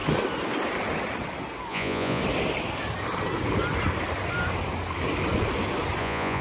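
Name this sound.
ocean waves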